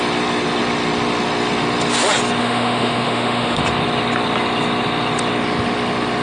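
Steady mechanical hum of running aquarium equipment, with a short burst of noise about two seconds in and a faint click a little later.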